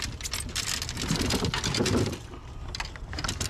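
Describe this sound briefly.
Fishing rods and gear clattering and rattling on a boat deck as they are handled.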